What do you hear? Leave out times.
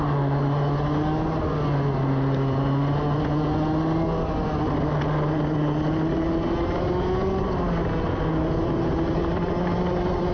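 Two-stroke TaG racing kart engine at full race pace.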